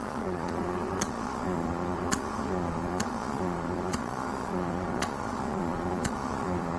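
Small electric face pore vacuum running at its lowest suction setting with the microcrystal exfoliating probe on the cheek: a steady low pump hum whose pitch sags and recovers about once a second, with a sharp click about once a second.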